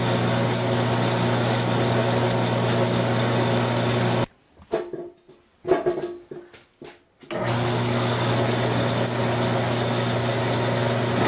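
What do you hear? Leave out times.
Vertical milling machine running with an end mill, a steady machine hum while taking a cut to mill a hex flat on a small round bar held in a collet block.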